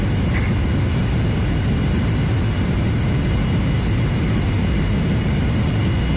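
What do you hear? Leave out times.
Steady cabin noise inside a Boeing 737-800 on approach: a constant low rumble of airflow over the fuselage and the CFM56 turbofan engines, with a faint, steady high whine.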